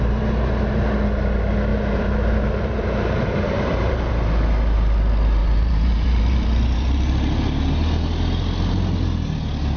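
Street traffic dominated by a heavy truck's engine, a low rumble that grows louder about halfway through as a garbage truck comes up alongside.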